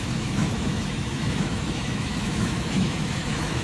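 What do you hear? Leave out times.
Car-carrier freight wagons rolling past at speed: a steady rushing noise of steel wheels on rail, with a few louder knocks.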